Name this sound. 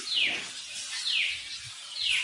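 bird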